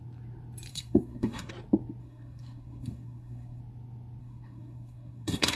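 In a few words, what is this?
padlock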